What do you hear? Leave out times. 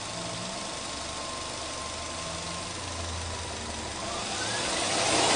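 Subaru Legacy B4 2.0GT's turbocharged EJ20 flat-four engine idling just after start-up.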